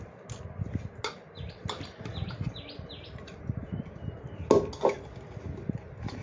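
Stiff papad dough being worked loose by hand in a metal pot, with the pot knocking and scraping as it is handled. There is one sharp metal clang with a short ring about four and a half seconds in.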